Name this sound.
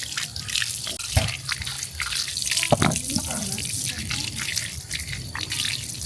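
water tap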